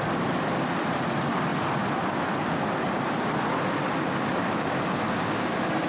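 Steady, unbroken rumble of heavy vehicle engines and road traffic, with no distinct knocks or bangs.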